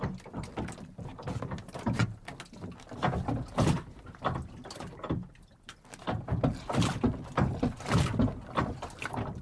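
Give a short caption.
A boat moored at a dock, rocking on the water.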